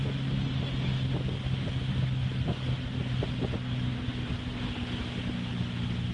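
Motorboat engine running steadily at towing speed, with wind buffeting the microphone.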